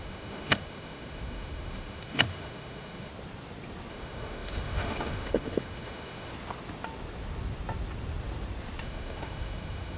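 Knife whittling a wooden stick: sharp clicks as the blade bites into the wood, a few seconds apart, with softer scraping and rustling in the middle. A few short high chirps sound in the background.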